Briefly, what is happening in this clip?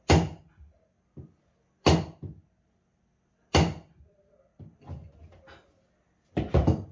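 Hammer blows on wood at the edge of a newly laid floor.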